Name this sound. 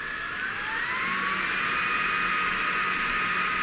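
vacuum cleaner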